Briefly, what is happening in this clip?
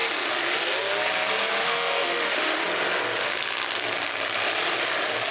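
Several demolition derby cars' engines revving up and down again and again, overlapping, with a few sharp impacts as cars hit each other.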